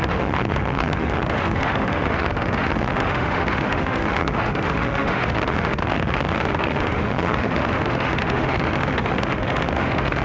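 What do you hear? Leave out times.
Wind rushing over the microphone at road speed, with the steady drone of the Triumph Bonneville's parallel-twin engine underneath. It is loud and even throughout, with no change in pitch.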